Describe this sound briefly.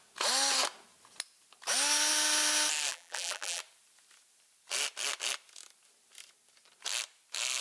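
Makita FD02 cordless drill's brushed motor run in a string of short trigger pulls, each a whine that rises as the motor spins up and drops as it coasts down.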